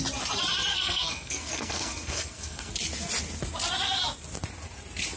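A farm animal bleating twice, about half a second in and again about three and a half seconds in, each call high-pitched and quavering.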